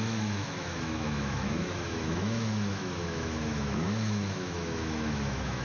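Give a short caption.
BFA 306 cc two-stroke Vespa PX 200 engine with a DSE racing exhaust running on a rear-wheel dyno.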